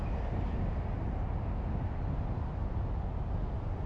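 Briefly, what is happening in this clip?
Steady road and wind noise of a car driving along a city street, heaviest in the low end.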